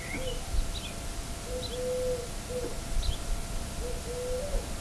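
A dove cooing in low, repeated notes, some short and some drawn out, with brief high chirps from small birds over the top.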